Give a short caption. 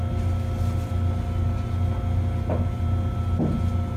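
Steady electrical hum with a few constant tones from a standing Mizuma Railway electric train's onboard equipment, the train idling before it pulls out.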